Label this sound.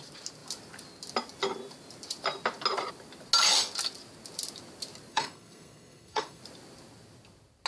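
kitchen utensils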